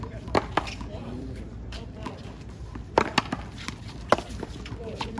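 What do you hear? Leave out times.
Paddleball rally.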